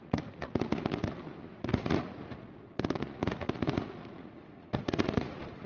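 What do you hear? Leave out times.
Aerial fireworks shells bursting in quick succession.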